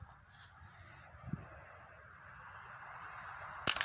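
A BB gun fires once, a single sharp crack near the end, after a few seconds of quiet outdoor hush with one soft thump about halfway through.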